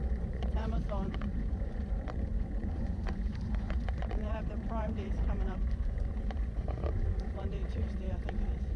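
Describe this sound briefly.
Steady, heavy low rumble of wind and road noise on a trike-mounted GoPro's built-in microphone while riding a recumbent trike, with a woman's voice faintly heard now and then under it.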